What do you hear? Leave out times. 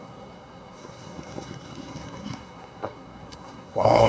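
A man drinking cold squid mulhoe broth straight from the bowl.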